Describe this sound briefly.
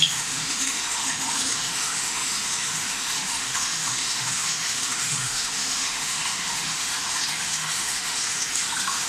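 Tap water running steadily into a sink basin and down the metal drain, a continuous splashing and gurgling.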